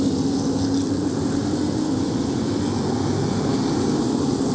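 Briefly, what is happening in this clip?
A field of Modified race cars running together at a steady, moderate pace, their engines making a continuous drone without hard revving, as the cars circle in single file under caution.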